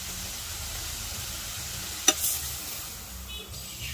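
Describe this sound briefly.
Chicken curry gravy, thinned with water, bubbling and sizzling steadily in a pan as it cooks down.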